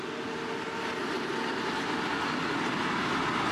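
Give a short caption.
Container freight train hauled by two electric locomotives passing close by: a steady rumble and rattle of wagon wheels on the rails.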